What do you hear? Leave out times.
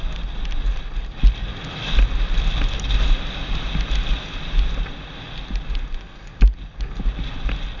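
Wind buffeting a helmet-mounted camera's microphone as a mountain bike descends a rocky trail at speed, with tyre noise and scattered knocks and rattles as the bike hits bumps.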